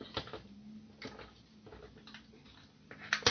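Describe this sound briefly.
Scattered clicks and taps of plastic and metal parts as the main charger assembly is worked free from a Kyocera DK-150 drum unit by hand and with a small screwdriver. Three sharper snaps stand out.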